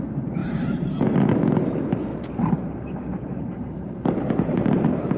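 Aerial fireworks shells bursting: two loud bangs about three seconds apart, each dying away over about a second, with smaller pops between.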